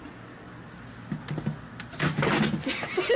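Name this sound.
cat in box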